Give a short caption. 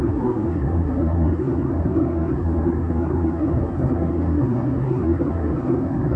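Steady drone of an airliner's engines and rushing air heard inside the cabin during the climb after takeoff, with a deep hum and a lower-mid tone over a constant rush.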